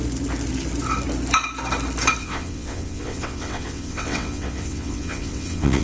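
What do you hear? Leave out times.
Hash browns and eggs sizzling on a flat-top griddle and in small frying pans, with frequent short metal clinks and scrapes of pans and spatulas over a steady low hum.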